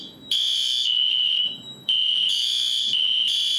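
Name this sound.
fire alarm horn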